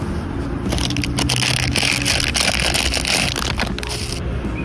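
Paper being crumpled and crinkled by hand as a charcoal fire is laid in a small steel barbecue grill: a dense crackling run that starts about a second in and stops at about four and a half seconds.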